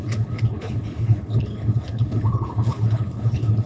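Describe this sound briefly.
Kitchen knife scraping scales off whole fish on a woven bamboo tray: irregular rasping scrapes and clicks, over a steady low hum.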